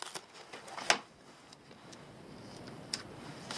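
Paper and plastic crinkling and rustling with light clicks as a sticker is peeled and handled, with one sharp click a little under a second in. Near the end, fingers start rubbing a sticker down onto the ATV's plastic body panel.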